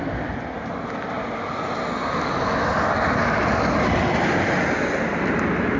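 A vehicle driving past, its noise swelling to a peak about four seconds in and then fading.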